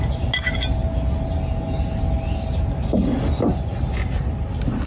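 Kitchen utensils clinking against dishes: a few sharp ringing clinks near the start and twice more near the end, with two duller knocks in between.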